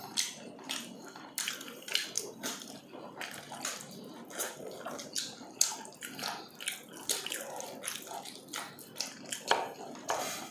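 Wet chewing and lip-smacking of people eating with their hands, picked up close to the mouth: many irregular short smacks and clicks, a few a second.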